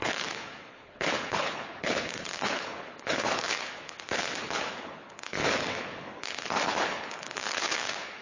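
Lesli 'Wütende Heidi' 100-shot fireworks battery firing: sharp bangs roughly once a second, some in quick pairs, each followed by a fading crackle of the bursting stars. The shots die away near the end.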